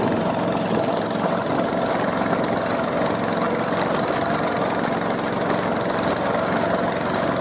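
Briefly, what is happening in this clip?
Small fishing boat's motor running steadily under way, a constant drone with the rush of water and wind around the hull.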